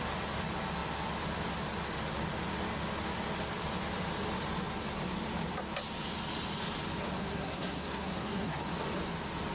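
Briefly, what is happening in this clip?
Steady drone of a sawmill line's machinery (roller conveyors, log-handling gear and saws running), with a strong low rumble, heard through the glass of the operator's booth.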